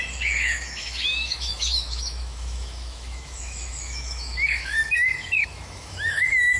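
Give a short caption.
Small songbirds chirping and twittering in repeated bursts of quick, high notes, with short pauses between the phrases.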